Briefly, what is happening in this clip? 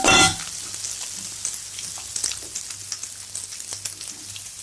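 Chopped onions sizzling in hot oil in a metal kadai as a metal slotted spoon stirs them.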